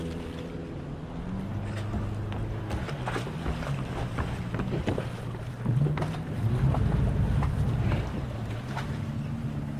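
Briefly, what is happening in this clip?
A motorboat engine running steadily.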